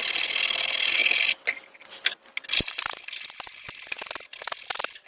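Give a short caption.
A small hand file rasping back and forth on the cut edge of a hole in a thin aluminium intake pipe, shaping the opening for a MAF sensor boss.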